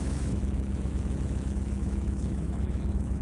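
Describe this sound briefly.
Tour boat's engine running steadily, a loud low drone.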